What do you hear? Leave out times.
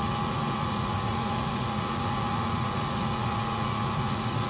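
Reach-in refrigeration condensing unit running: a steady hum with a few steady tones over an even whoosh. The compressor runs but pulls the suction pressure down only slowly, which the technician takes for a bad compressor that fails to pump.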